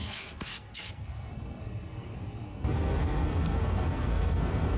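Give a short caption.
Compressed-air paint spray gun spraying in long hissing passes that start and stop several times, with short breaks between triggers, over a steady low rumble.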